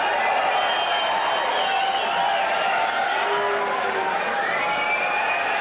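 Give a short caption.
Boxing arena crowd chattering and calling out, many voices overlapping in a steady hubbub with no single clear speaker.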